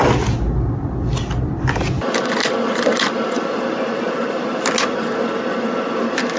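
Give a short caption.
Fingers tapping and flicking the cardboard doors of a Lindt advent calendar: a dozen or so scattered sharp clicks over a low steady background hum.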